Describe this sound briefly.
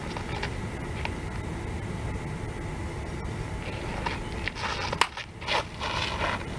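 Steady wind rumble buffeting the microphone of a camera lying on the ground.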